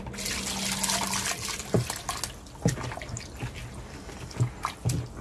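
Water poured into a plastic bucket of mashed eel bones for about a second and a half. Then a wooden pestle pounds the wet bones in a series of dull thuds, about six strikes.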